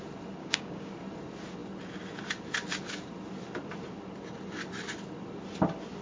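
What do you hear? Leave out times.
Small knife carving and scraping a peeled apple: scattered short, crisp cuts and scrapes, over a steady low hum.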